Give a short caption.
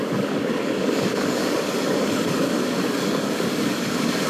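Ocean surf breaking and washing onto a beach.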